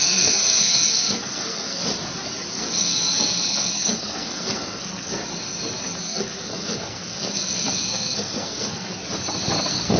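Small saddle-tank steam locomotive hissing out steam in repeated bursts, the loudest right at the start, another about three seconds in and more near the end, over a low steady rumble.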